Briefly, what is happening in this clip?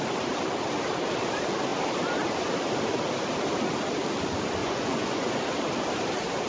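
Heavy rain pouring onto the sea surface, a steady dense hiss that holds even throughout.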